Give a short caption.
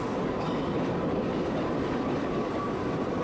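R68A subway train pulling out of a station and picking up speed past the platform.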